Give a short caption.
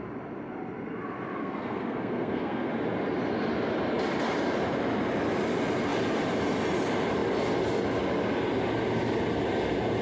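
New York City subway train pulling into an underground station.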